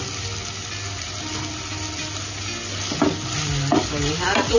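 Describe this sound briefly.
Cubed pork, garlic and onion sizzling in hot oil in a pot while a wooden spoon stirs them, scraping and knocking against the pot.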